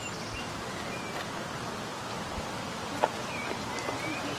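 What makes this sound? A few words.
bird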